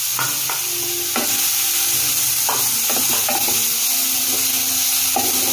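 Freshly grated beetroot sizzling in hot oil with whole spices in a frying pan, stirred and scraped with a wooden spatula, with a string of short scrapes and knocks over a steady frying hiss.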